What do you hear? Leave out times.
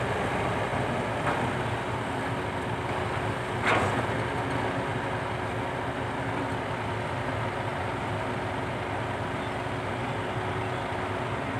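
Komatsu PC120-5 excavator's diesel engine running steadily at work. A few knocks come through it.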